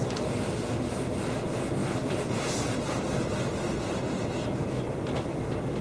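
A whiteboard eraser wiping across a whiteboard in repeated scrubbing strokes, over a steady low room hum.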